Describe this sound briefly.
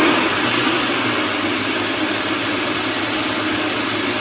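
Countertop blender running at one steady speed, blending chunks of beetroot with ginger, lime and parsley for juice.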